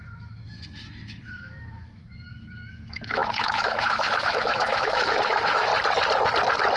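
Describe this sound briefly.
A hand swishing and scrubbing a toy in a basin of soapy water.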